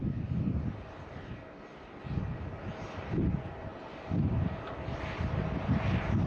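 Jet engines of a Boeing 737-800 airliner rolling along the runway: a rushing hiss with a faint steady whine that swells a couple of times, under irregular low gusts of wind buffeting the microphone.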